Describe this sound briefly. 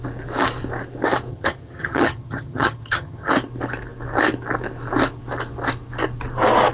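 A person chewing crunchy vegetables: a rapid, irregular run of sharp crunches throughout, over a faint steady low hum.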